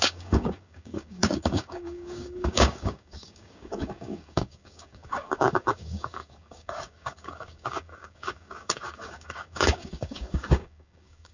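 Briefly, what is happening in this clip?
Scissors cutting and tearing through the tape and wrapping of a parcel: irregular snips, rips and rustling with several sharp clacks.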